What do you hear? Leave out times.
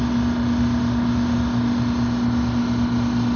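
Electrostatic paint spray gun hissing steadily over a constant low hum.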